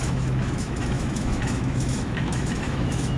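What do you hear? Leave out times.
Shopping cart rolling along a hard store floor: a steady rattling rumble from the wheels and wire basket, over a low constant hum.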